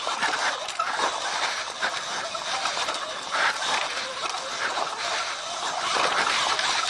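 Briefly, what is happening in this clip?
Electric dirt bike motor whining, its pitch rising and falling with the throttle as the bike climbs a rocky trail, over the rattle and crunch of tyres and chassis on loose rock.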